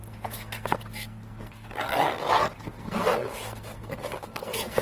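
Zipper on a fabric tool case being pulled shut in two strokes, with handling rustle and a few light clicks.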